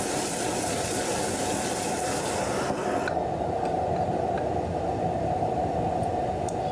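Busy food-stall kitchen noise: loud frying sizzle over a steady kitchen drone, the sizzle cutting off suddenly about two and a half seconds in while the drone carries on.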